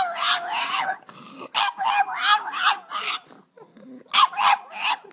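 Pug howling in wavering, drawn-out calls that rise and fall in pitch, in three bouts with short pauses between.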